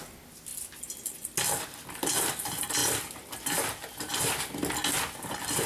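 Thin slices of raw potato being mixed by hand in a stainless steel bowl, the slices rustling and clattering against one another and the metal in quick irregular bursts. The mixing starts about one and a half seconds in.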